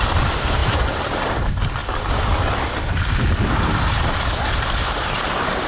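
Wind buffeting the microphone together with skis sliding and scraping over groomed snow: a steady rushing noise with a deep rumble, easing briefly about two seconds in.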